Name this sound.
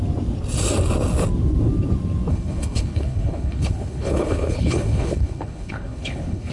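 noodle slurping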